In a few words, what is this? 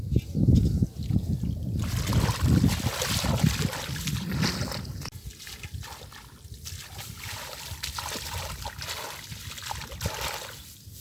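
water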